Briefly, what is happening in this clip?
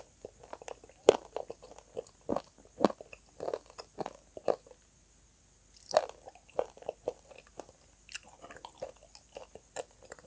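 Close-miked biting and chewing of calabash chalk (ulo, a kaolin clay) coated in brown cream paste: irregular sharp crunches.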